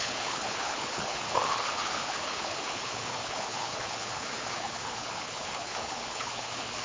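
Steady high-pitched insect chorus, with one short louder sound about a second in.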